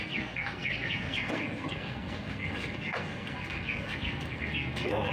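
Birds chirping with many short, quick calls and chickens clucking, including a short clucking call about four and a half seconds in. A single sharp click comes about two and a half seconds in.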